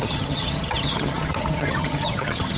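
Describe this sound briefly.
A horse's hooves clopping irregularly on hard dry ground as it shifts about.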